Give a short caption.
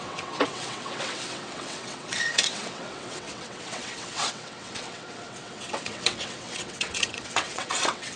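Steel tongs clinking and scraping against charcoal and the steel firebox opening of a barrel chicken roaster, in scattered sharp metallic clanks.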